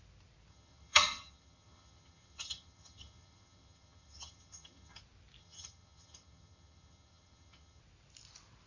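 Scissors snipping once through the tip of a plastic piping bag about a second in, followed by scattered faint crinkles and ticks of the thin plastic bag being squeezed and handled.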